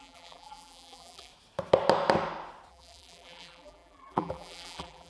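Cardboard smartphone box being handled on a wooden desk: a burst of knocks and papery rustling about two seconds in as the lid comes off, then a few light taps as the lid and box are set down.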